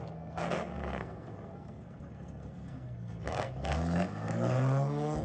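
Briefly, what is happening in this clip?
Engines of lowered old Toyota-style kaido racer sedans.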